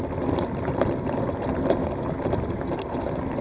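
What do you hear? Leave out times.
E-bike tyres rolling and crunching over a loose gravel track, with many sharp knocks and rattles from stones and the bike, over a steady hum.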